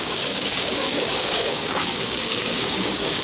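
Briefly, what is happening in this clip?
Garden hose spraying water onto wooden deck boards, rinsing off soap and loosened pollen. It makes a steady, even hiss and splash that runs without a break.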